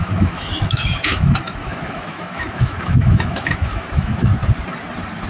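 Soldering iron tip being jabbed and wiped in a brass-wool tip cleaner: a run of short, scratchy clicks, with low knocks from handling underneath.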